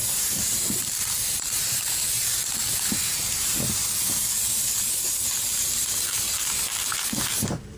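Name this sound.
spray can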